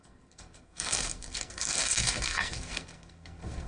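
Foil wrapper of a 2023 Panini Phoenix football hobby pack being torn open and crinkled, starting about a second in and fading out toward the end.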